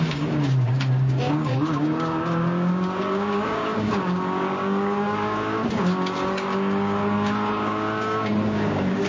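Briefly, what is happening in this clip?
Rally car's engine heard from inside the cabin under hard driving. The revs climb and fall over and over through gear changes and braking for corners, with frequent clicks and knocks from the car over the road.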